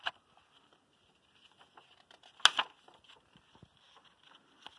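Pages of a paperback picture book being handled and turned: soft paper rustles and small ticks, with a sharper double flap about two and a half seconds in.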